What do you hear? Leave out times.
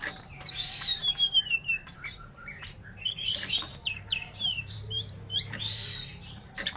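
Caged cucak ijo (green leafbirds) calling at each other in short chirps and whistled phrases, with wings fluttering and clattering against the cage bars as they flit about. The calls and fluttering are the agitated, challenging behaviour of male leafbirds provoked by a rival.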